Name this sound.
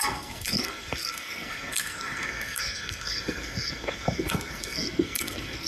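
spoon on pot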